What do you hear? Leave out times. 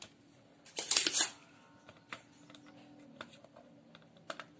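Spring-loaded desoldering pump (solder sucker) snapping as its plunger is released to pull molten solder from the capacitor leads on a circuit board. There are about a dozen sharp clicks at irregular intervals, some in quick pairs, with lighter clicks from handling in between.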